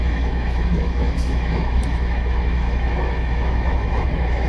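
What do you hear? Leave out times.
Cabin sound of a MARTA heavy-rail train car running at speed.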